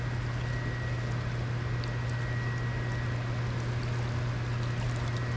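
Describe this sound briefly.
Steady low drone of a fishing boat's motor running.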